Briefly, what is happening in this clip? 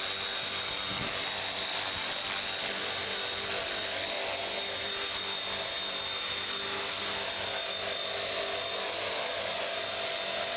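Electric RC model helicopter (Bell UH-1 Huey) running steadily: the motor's high whine over the spinning rotor.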